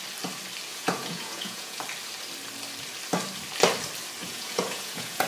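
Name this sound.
frying food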